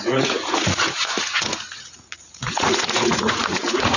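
Speech only: talking in a room, with a short pause about two seconds in.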